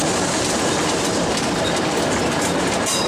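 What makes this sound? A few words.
streetcar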